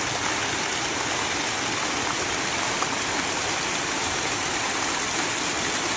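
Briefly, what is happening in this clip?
Fountain water splashing.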